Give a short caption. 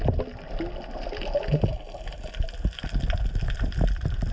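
Underwater water noise heard through an action camera's housing, a low rumble with frequent small clicks and knocks as a speared fish is handled on the spear shaft and line, over a faint steady hum.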